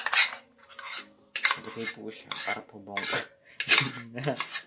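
Spoon stirring pancake batter in a ceramic bowl, with repeated scraping strokes against the bowl.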